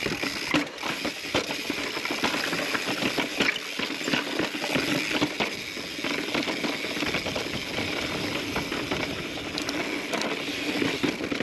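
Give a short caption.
Mountain bike rolling over rough sandstone rock and grit: tyres crunching, with a constant stream of rattling knocks and clicks from the bike as it jolts over the ledges.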